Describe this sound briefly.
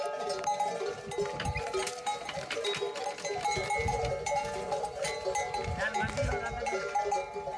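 Neck bells on walking camels clanking irregularly, several bells at different pitches ringing over one another as the herd moves.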